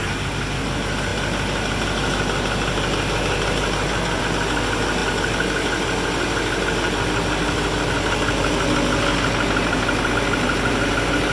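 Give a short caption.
2006 Duramax 6.6 L turbodiesel V8 idling steadily on a cold engine.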